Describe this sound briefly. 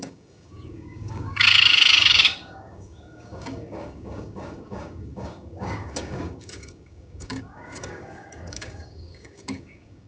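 Crescent-chested babbler (tepus pipi perak) calling.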